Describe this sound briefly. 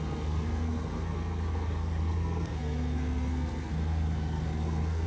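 Heavy diesel engine of earthmoving machinery running steadily with a deep hum, its note swelling and easing.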